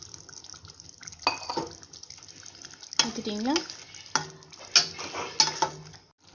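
Steel ladle stirring boiling tamarind curry in a stainless-steel pot, scraping and knocking against the pot several times, over a steady faint hiss of the boiling gravy.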